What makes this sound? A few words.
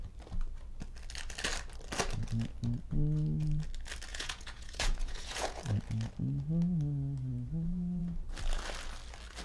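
card pack wrapper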